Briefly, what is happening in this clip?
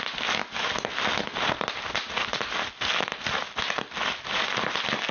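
Bubble wrap being pulled out and crumpled by hand: a dense, continuous crackling of sharp clicks and pops.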